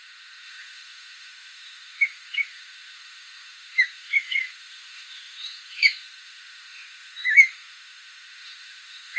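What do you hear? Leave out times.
Gray catbird singing: a rambling series of short, varied squeaky and chirping notes, separated by brief pauses.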